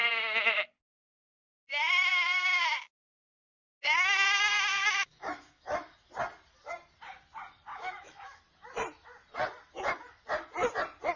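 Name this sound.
sheep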